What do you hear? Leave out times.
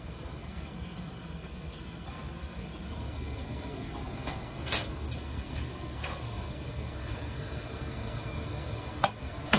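Busy commercial kitchen: a steady low rumble of kitchen equipment.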